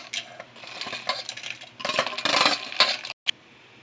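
Fried dried red chillies scraped and tipped from a steel plate into a steel mixer-grinder jar, with light clinks of metal on metal in two short spells. The sound cuts off abruptly about three and a half seconds in.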